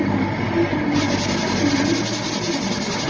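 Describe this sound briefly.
Steady rubbing and sanding on the car's bodywork, continuing without a break.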